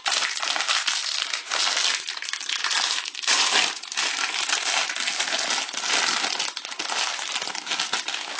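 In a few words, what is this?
snack wrapper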